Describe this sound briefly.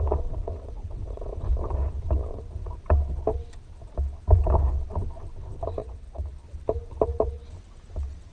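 Kayak being paddled: irregular paddle strokes in the water and knocks of the paddle against the hull, over a low rumble.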